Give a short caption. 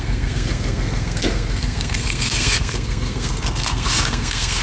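Steady low drone of the IMT 549 DV tractor's diesel engine running with the corn picker. Dry corn leaves and husks rustle and crackle close by at irregular moments as they are brushed and handled.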